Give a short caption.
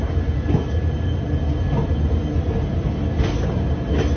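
Passenger train running along the track, heard from inside the coach. There is a steady low rumble of the wheels, with irregular sharp clicks and clanks as they pass over the rail.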